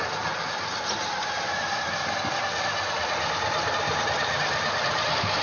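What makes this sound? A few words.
RC truck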